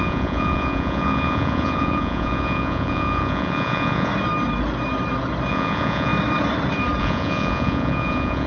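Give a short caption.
A heavy truck's reversing alarm beeping over and over at an even pace while the truck's engine runs.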